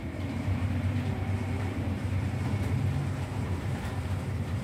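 Model train running on a miniature railway layout: a steady low hum and rumble with no breaks.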